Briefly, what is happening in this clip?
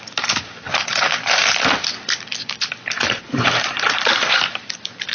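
Crinkling of 2007 Bowman Chrome card-pack wrappers and rustling of the cardboard hobby box as the packs are lifted out and stacked.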